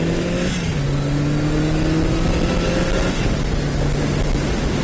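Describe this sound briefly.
Motorcycle engine heard from the rider's seat.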